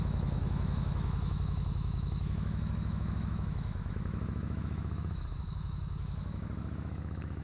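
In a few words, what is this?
motorcycle engine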